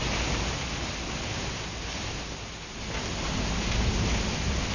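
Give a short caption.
Gusty wind rushing through broad banana and heliconia leaves and buffeting the microphone with a low rumble.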